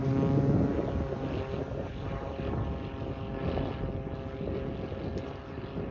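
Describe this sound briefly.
Aerobatic propeller plane (an MXS-RH monoplane) flying a display, its engine and propeller giving a loud buzzing drone.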